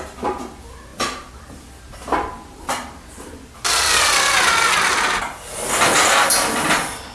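Light clicks and knocks of a white metal shelf-unit frame being fitted together by hand. About three and a half seconds in, a louder rubbing and scraping starts as the frame is shifted and tipped upright on a rug.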